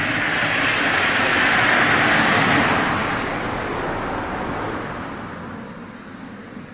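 A passing vehicle: its engine and road noise swell to a peak about one and a half to two and a half seconds in, then fade away.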